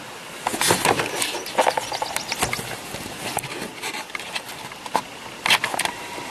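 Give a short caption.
Scattered light clicks and rustling over a low steady hiss.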